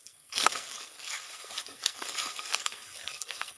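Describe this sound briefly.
Dry leaves and twigs crackling and rustling in irregular short clicks.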